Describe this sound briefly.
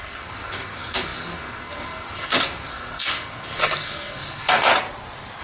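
Scattered knocks and clatters of tools and gear being handled and set down on a table: about six sharp hits.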